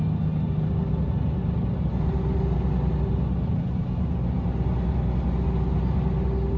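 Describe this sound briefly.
Mercedes-Benz O405NH bus heard from inside the cabin while under way: steady engine rumble with ZF automatic gearbox and hub-reduction axle noise, including a whine that comes and goes.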